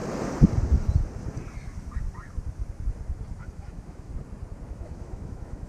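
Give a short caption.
Small waves washing in over the sand at the water's edge.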